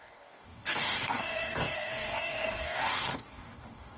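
Slot-loading optical drive of an iMac G3 ejecting its disc: the drive motor whines at a steady pitch for about two and a half seconds, with a couple of clicks from the mechanism, then stops.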